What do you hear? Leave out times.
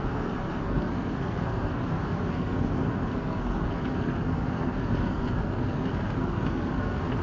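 Steady road noise heard from inside a moving car: engine and tyres running on a wet road surface.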